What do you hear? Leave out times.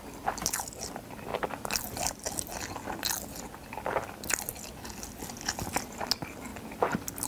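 Close-up chewing and biting of dried seaweed (gim) wrapped around a rice bite: a run of sharp, crisp crunches with wetter chewing between them.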